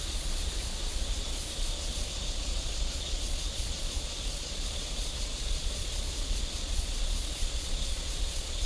Birds and Cicada sound, train runs through, Traffic sound, Factory sound, Insects